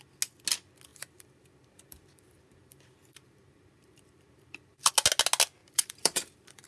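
Sticky tape being handled and applied to glass over paper: light clicks and taps, then a burst of crackling about four and a half seconds in as tape is pulled and stuck down, with two shorter crackles just after.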